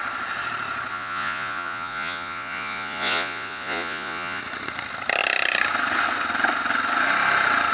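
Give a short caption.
ATV engine running steadily at low revs, a constant engine hum.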